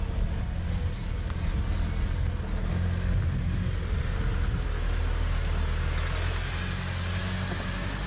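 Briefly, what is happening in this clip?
Hyundai Porter II 4WD pickup's diesel engine running as the truck drives slowly.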